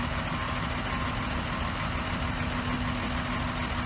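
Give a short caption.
Diesel engines of heavy fire apparatus, a fire department bus and truck, running with a steady drone.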